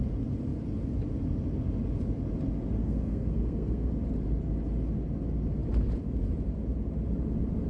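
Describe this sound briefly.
Steady low rumble of a car driving along the road: engine and road noise, with a few brief knocks now and then.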